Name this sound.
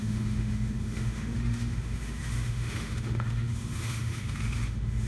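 scrubbing brush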